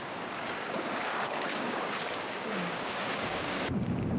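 Sea water splashing and sloshing as a man swims in small waves. About four seconds in the sound cuts abruptly to a low rumble of wind on the microphone.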